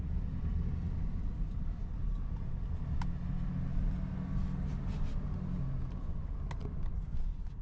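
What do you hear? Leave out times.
2011 Dodge Ram 1500 pickup running, a steady low rumble, with a few sharp clicks scattered through.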